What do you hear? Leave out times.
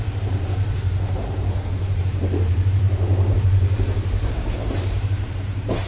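Running noise inside a moving Indian Railways express coach: a steady low rumble from the wheels and running gear, with the coach rattling.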